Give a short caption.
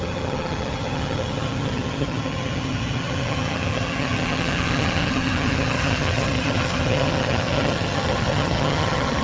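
Diesel-powered railway track maintenance machines running as they pass along the track, a steady engine note with a higher steady tone.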